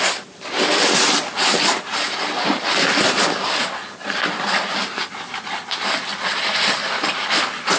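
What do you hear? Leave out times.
Rustling and scrunching of a Vera Bradley fabric bag being crumpled and pressed into shape by hand, an irregular run of soft crinkling strokes.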